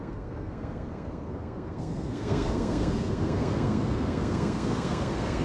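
Ocean surf washing in around the legs: a wave's whitewater rushes in loudly about two seconds in and keeps foaming, over steady wind buffeting the microphone.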